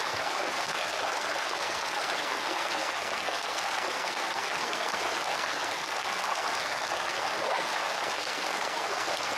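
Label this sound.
stream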